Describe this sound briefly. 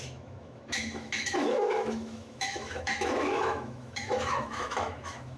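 Metal spoon clinking and scraping against the inside of an aluminium pressure cooker while a thick curry is stirred.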